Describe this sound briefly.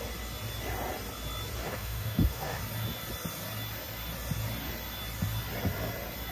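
Dyson V10 Animal cordless stick vacuum running steadily with its motorised rotating brush head over carpet: a high motor whine over rushing suction.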